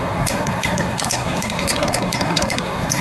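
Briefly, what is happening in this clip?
Metal spoon clinking against a drinking glass while stirring cornstarch into water, a quick, irregular run of light clicks.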